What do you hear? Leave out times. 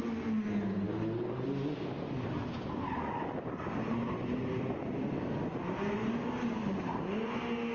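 Peugeot 106 rally car's engine revving hard, its pitch climbing and dropping again and again as the driver accelerates, lifts and shifts through the bends.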